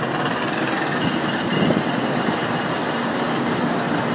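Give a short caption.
Steady urban traffic rumble from the city below.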